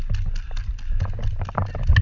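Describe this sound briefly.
Paintball markers firing and paintballs hitting bunkers: many sharp pops and cracks, some single and many in quick runs.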